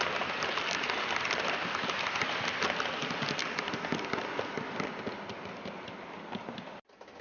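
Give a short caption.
Model train of Virgin coaches hauled by a Bachmann OO-gauge Class 90 running past, its wheels rattling and clicking along the track.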